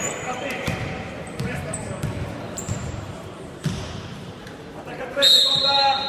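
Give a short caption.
Indoor volleyball hall between rallies: shoe squeaks on the court floor, dull thuds of a ball bounced on the floor, and crowd voices.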